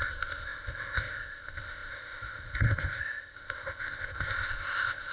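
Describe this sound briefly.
Skis (Osgo Spencer, 110 mm waist) hissing and scraping through snow on a forest descent, over a low steady rumble.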